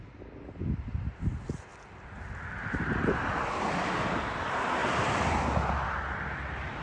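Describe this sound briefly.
Wind buffeting the microphone.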